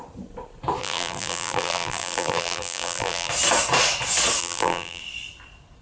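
Irregular scraping and rustling handling noise, lasting about four seconds, as fingers work an insulated spade connector onto the heating-element terminal of a small electric model steam boiler.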